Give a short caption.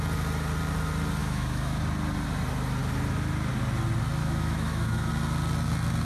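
2003 Great Dane Super Surfer 52-inch stand-on mower's Kawasaki V-twin engine running steadily under load as the deck cuts through tall grass.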